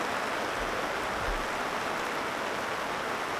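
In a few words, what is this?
rain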